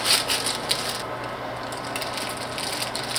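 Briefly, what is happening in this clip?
Kitchen work sounds.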